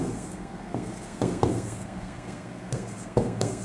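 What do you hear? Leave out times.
Pen or stylus writing on an interactive board's screen.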